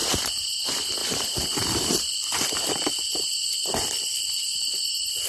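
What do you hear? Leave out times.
Crickets and other night insects chirring in a steady, high, multi-toned chorus.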